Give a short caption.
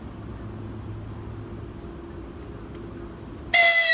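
Short, loud horn toot from an ES2G 'Lastochka' electric train standing at the platform.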